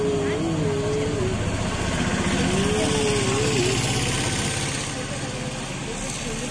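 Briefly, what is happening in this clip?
Two long, wavering hums from a person's voice.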